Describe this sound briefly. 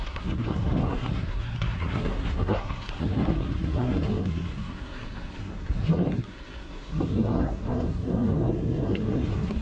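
Wind buffeting the microphone in irregular, low gusts.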